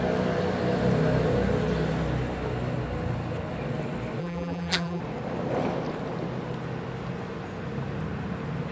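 Close-miked eating: biting into a chicken drumstick and chewing, with one sharp wet click a little past halfway. Under it a motor engine runs steadily, louder about a second in.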